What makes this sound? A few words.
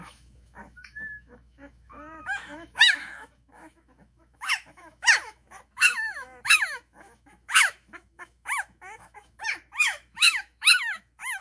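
puppy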